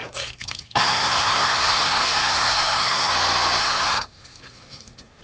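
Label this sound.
gargling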